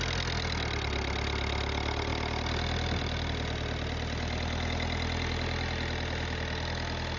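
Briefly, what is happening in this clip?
2012 Ford Focus 1.6 TDCi four-cylinder diesel engine (T1DB) running: revved up and down a few times.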